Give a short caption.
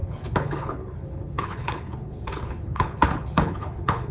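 A spoon scraping and tapping inside a plastic bowl, scooping out thick soap batter: a run of irregular light clicks and scrapes.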